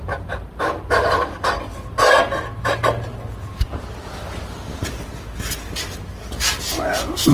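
Soft scraping and scattered clicks of a steel steering shaft being worked up through its hole in a garden tractor's frame, with a man's breathing as he works in an awkward spot.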